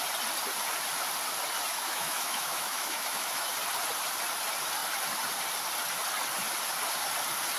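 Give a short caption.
Mountain river running steadily: an even rush of flowing water, more hiss than rumble, with no change or break.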